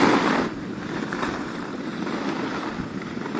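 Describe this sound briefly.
Skis sliding and carving down a groomed piste, with wind rushing over the camera microphone. The ski edges scrape louder in several surges at the turns.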